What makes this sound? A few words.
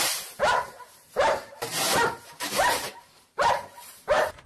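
dog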